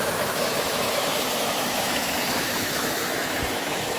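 Small waterfall on a mountain creek: water cascading over rocks into a shallow pool, a steady splashing rush.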